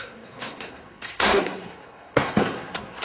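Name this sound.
rifle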